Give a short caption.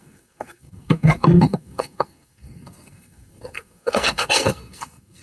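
Stiff cardstock being handled, slid and pressed on a craft mat as the glued flaps of a card box are held down: a few short bursts of rustling and scraping.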